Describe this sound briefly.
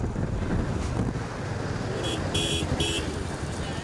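Motorcycles running alongside at road speed, with a steady engine and road rumble.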